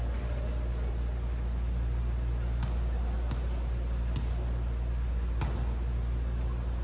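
Volleyball being bounced and struck in an echoing hall: five sharp smacks a second or so apart, the loudest about two-thirds through as the ball is hit over the net. A steady low hum lies under it all.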